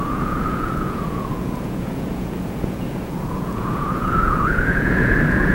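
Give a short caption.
A faint single whistle-like tone over low background hiss. It glides slowly up and back down in pitch.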